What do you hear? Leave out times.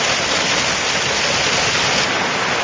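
Mountain streams tumbling over rocks and a waterfall pouring: a steady rush of water.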